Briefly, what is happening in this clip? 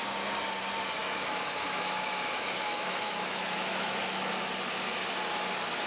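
International 1066 super stock pulling tractor's turbocharged diesel engine running flat out as it drags the weight-transfer sled, a steady full-power note held through the pull.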